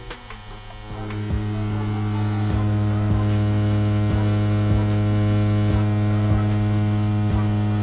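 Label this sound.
tattoo machine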